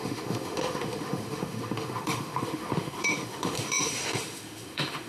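A metal spoon stirs matcha powder and hot water in a cut-glass bowl, scraping and tapping against the glass. A run of light clinks rings out more sharply in the second half.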